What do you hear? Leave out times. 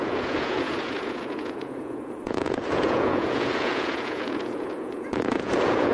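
Aerial fireworks display.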